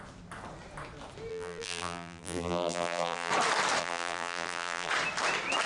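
Table tennis rally: the ball clicks sharply off bats and table a few times over about two and a half seconds. Then spectators applaud loudly as the point ends.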